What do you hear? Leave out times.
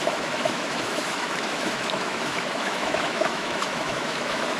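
A mountain river or stream flowing with a steady, even rushing. A few short sharp sounds rise above it.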